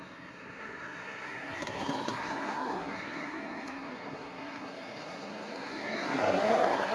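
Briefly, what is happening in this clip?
Road traffic passing the crossing: tyre and engine noise of several vehicles swelling up and fading away one after another.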